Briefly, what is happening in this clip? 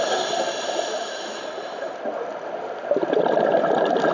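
Scuba diver breathing through a regulator underwater.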